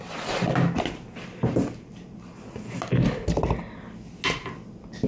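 Close handling noise: a sleeved arm brushing and bumping against the phone, giving scattered knocks and rustles, louder about half a second in and again past the middle.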